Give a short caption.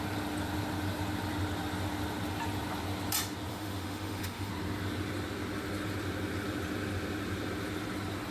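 Oil sizzling steadily in a frying pan as masala-coated sea bream fries on a gas hob, over a steady low hum.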